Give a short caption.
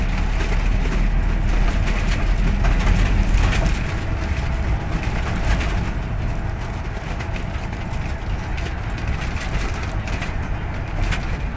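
Wind buffeting the microphone over steady road and engine noise from a moving vehicle at highway speed.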